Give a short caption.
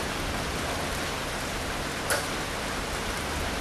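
Steady rain falling.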